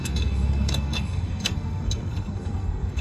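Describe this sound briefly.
Light metallic clicks and taps as a chrome air cleaner backing plate is offered up to a motorcycle engine and its bolts are threaded in by hand, over a low background rumble.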